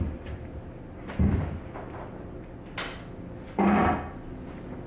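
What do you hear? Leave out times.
Masking tape being pulled off the roll and laid down on watercolour paper on a tabletop: a few short rasps and knocks of handling.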